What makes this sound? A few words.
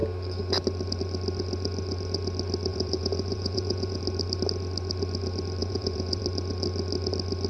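hard drive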